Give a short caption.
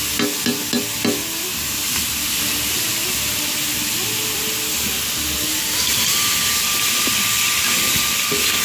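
Purple amaranth leaves frying in a kadai: a steady sizzle, with a utensil stirring and scraping through them.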